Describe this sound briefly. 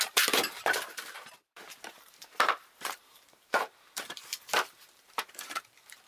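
Firewood logs knocking and clattering against each other in irregular bursts of sharp wooden knocks.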